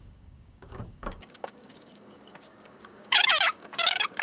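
A few light clicks of cable and terminal hardware, then four short, loud squeaks in quick succession near the end as the lead-acid aircraft battery is gripped and worked loose in its metal battery box.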